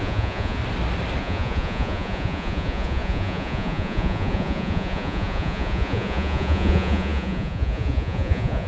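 Heavy rain pouring on a flooded street while cars drive through deep water, their wheels throwing up spray, as a steady rushing noise with a low engine rumble that swells briefly about three-quarters of the way in.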